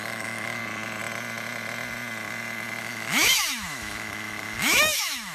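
Traxxas Jato 3.3's two-stroke nitro engine idling steadily, then revved sharply twice, about three and four and a half seconds in, each rev falling straight back to idle.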